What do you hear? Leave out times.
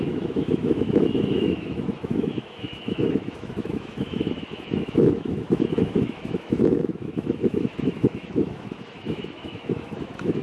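Wind buffeting the microphone.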